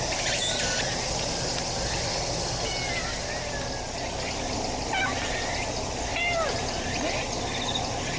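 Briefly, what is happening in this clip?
Tabby kitten meowing repeatedly in short high calls.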